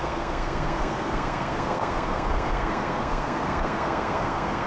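Steady outdoor background noise beside a railway line: a low rumble with a faint, steady hum, and no train moving or crossing bell ringing.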